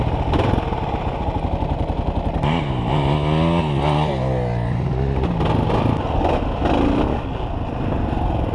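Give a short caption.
Dual-sport motorcycle engine running under way, its revs rising and falling several times as the throttle is opened and closed.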